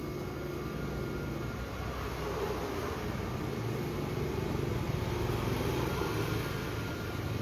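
Steady low motor hum with an even rushing, air-like noise, holding level throughout.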